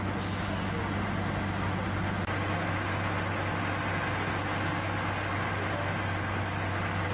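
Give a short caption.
Fire engine's diesel idling steadily.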